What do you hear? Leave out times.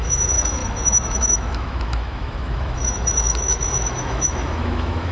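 City street traffic: a steady rumble of passing cars and buses heard from a bicycle.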